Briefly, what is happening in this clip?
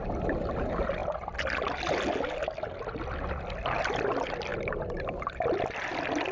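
Water rushing and gurgling around a camera moving through the sea.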